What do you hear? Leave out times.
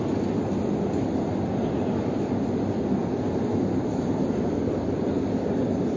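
Long metro escalator running: a steady, loud mechanical rumble from the moving steps and drive.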